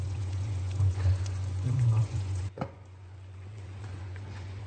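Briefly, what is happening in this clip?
Pots of food cooking on a stovetop, bubbling and sizzling under a steady low hum.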